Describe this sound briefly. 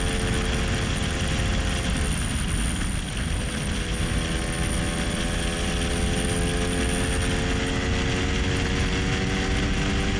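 Two-stroke engine of a 1966 Lambretta SX scooter with a 225 Mugello kit, running at speed under the rider.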